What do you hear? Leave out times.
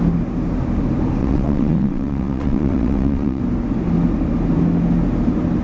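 Class 175 diesel multiple unit running at speed, heard from inside the carriage: a steady rumble of wheels on rail with a low engine hum that swells and fades.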